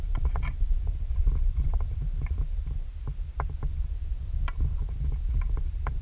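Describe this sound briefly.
Steady low rumble on the microphone, with many small scattered crackles and ticks through it.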